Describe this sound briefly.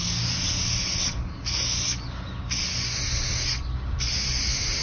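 Aerosol spray-paint can spraying yellow paint onto a wall: a hiss that stops and restarts in short bursts as the nozzle is pressed and released between strokes, over a low steady rumble.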